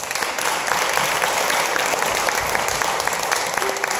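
Audience applauding, many people clapping at once; the applause swells over the first second and then holds steady.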